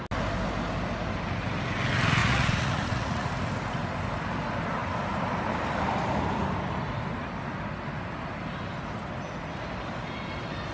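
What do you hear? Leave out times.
Road traffic: a steady rumble of vehicles on the road.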